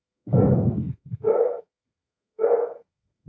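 A dog barking four times, short separate barks about a second apart, coming over a video call's audio.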